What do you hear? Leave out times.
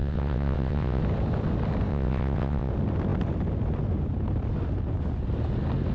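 Heavy wind buffeting the microphone over the steady running of an ATV's engine as it rides along a dirt trail.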